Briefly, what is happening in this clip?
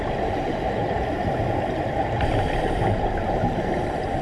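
Muffled underwater noise heard through a camera's waterproof housing.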